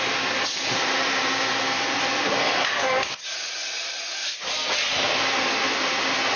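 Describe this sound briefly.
Mori-Seiki MV-65B/50 vertical CNC machining center running, a steady hiss and hum.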